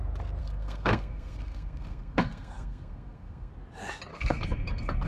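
A couple of single knocks, then from about four seconds in a quick run of clinks and clatters of stacked ceramic bowls being handled on a wooden table.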